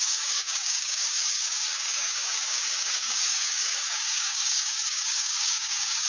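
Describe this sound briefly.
Garden-hose pistol spray nozzle jetting water onto a motorcycle's spoked wheel, a steady hiss.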